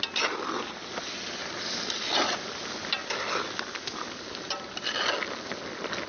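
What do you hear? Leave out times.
Braised short ribs and vegetables sizzling and bubbling in a cast-iron cauldron. Metal tongs clink and scrape against the pot again and again as the meat is stirred and lifted out.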